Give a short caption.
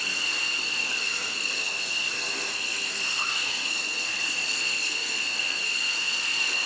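F-16 fighter jet engines at taxi power: a steady, loud, high-pitched turbine whine over a rushing jet noise as the jets taxi past.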